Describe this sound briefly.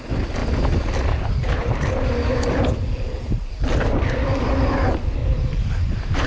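Wind buffeting the mountain bike rider's action-camera microphone during a fast descent on a dirt jump trail, over the rumble of knobby tyres on hard-packed dirt. Frequent clicks and rattles from the bike run through the noise.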